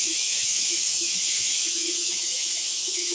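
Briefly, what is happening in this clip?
Compressed-air paint spray gun hissing as it sprays.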